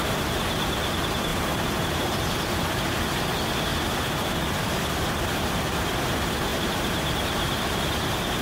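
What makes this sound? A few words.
ambience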